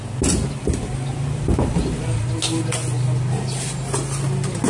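Sharp clicks and knocks from hands working on an audio mixer's circuit board and metal chassis, about six taps spaced irregularly, over a steady low hum.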